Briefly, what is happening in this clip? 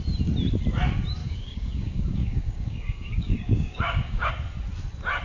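A dog barking a few times.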